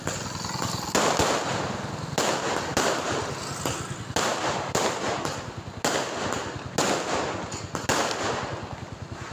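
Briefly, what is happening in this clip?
Aerial fireworks bursting over a street.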